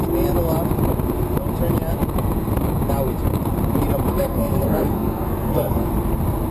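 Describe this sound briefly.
Lamborghini Gallardo engine pulling hard on a race track, heard from inside the cabin over loud, steady road and wind noise.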